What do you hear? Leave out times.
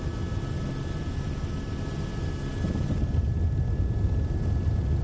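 Helicopter running steadily, heard from aboard.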